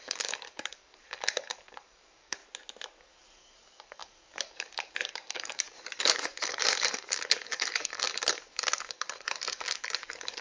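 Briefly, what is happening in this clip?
Shiny plastic blind-bag packets crinkling in the hands in irregular bursts.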